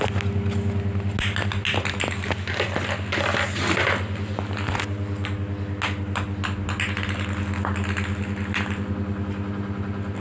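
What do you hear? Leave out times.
Scattered light taps and clicks from a kitten playing on a tiled floor and the phone being moved about.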